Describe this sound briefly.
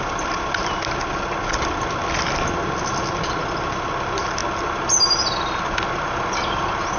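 Common blackbird pecking at grain on a wooden bird table: a few sharp, irregular knocks of its bill striking the seed and wood, over a steady hum.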